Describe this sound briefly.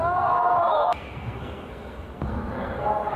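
Live sound of an indoor basketball game: a ball bouncing on the court, with players' voices calling out.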